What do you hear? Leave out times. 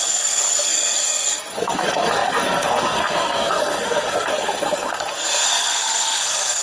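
Scuba regulator breathing underwater: a hissing inhale through the regulator alternates with a bubbling rush of exhaled bubbles, about five slow breaths in all.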